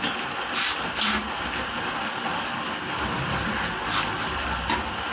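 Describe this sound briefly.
Roti cooking on an iron tawa over a gas burner turned up to full flame: a steady hiss, with scattered soft taps and scrapes as the roti is laid on and pressed down with a folded cloth.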